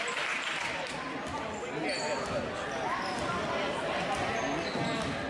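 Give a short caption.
Basketball game sounds in a school gym: a ball dribbled on the hardwood floor, short sneaker squeaks, and spectators' and players' voices echoing in the hall throughout.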